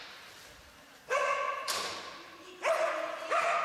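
A border collie barking three times, about a second in and twice more near the end, each bark echoing in the large hall.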